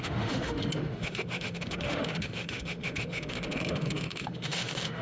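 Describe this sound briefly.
Hand-held vegetable peeler scraping the skin off purple eggplants in repeated strokes, over a steady low hum.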